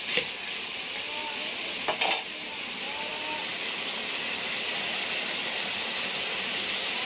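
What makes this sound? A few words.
frying food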